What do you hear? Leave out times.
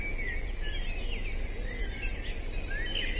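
Many birds singing at once in a dawn chorus, short overlapping whistles, trills and chirps, over a faint low steady rumble.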